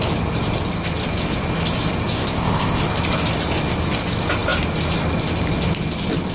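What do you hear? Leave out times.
A toothed fish scaler scraping the scales off a splendid alfonsino on a cutting board: quick rasping strokes in a dense, continuous patter, over a steady background hum.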